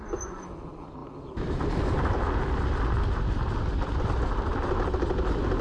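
Wind noise on the rider's camera microphone while riding an electric motorcycle, with rolling noise from the bike. It jumps suddenly from a low level to a loud, steady rush about a second in and stays there.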